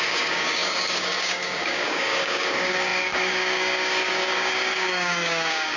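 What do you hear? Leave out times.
Electric centrifugal juicer running loud and steady with a whine while leafy greens are pushed down the chute, shredding with crackles.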